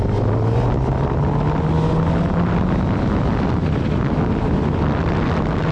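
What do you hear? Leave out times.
Sportbike engine heard from the rider's seat, its pitch rising and falling as it pulls away through the gears.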